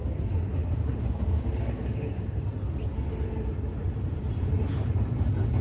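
BNSF double-stack intermodal freight train's well cars rolling past: a steady rumble of steel wheels on rail, with a few light clanks and a faint squeal.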